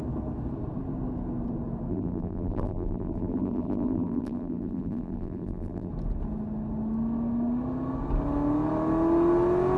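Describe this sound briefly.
Corvette Z06's V8 running hard at racing speed.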